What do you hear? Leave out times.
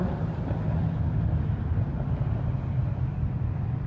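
City street traffic: a low, steady rumble of car engines on the road.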